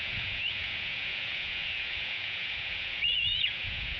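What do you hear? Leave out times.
Bald eagles at the nest giving high, wavering whistled calls.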